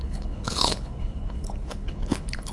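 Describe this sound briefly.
Close-miked chewing and mouth sounds of rice and curry eaten by hand.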